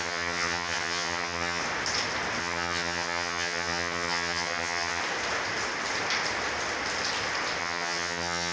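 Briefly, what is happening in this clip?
Heavy rain pouring steadily, with occasional sharper drop sounds close by.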